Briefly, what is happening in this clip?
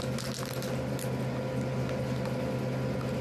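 Plastic snack-kit packaging crinkling and crackling as it is handled and its film lid is peeled back from the tray, in irregular bursts of small crackles. A steady low hum runs underneath.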